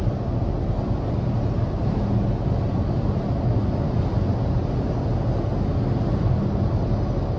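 Road noise inside the cabin of a 2023 Hyundai Tucson N Line cruising at highway speed: steady tyre and wind noise over a low, even hum.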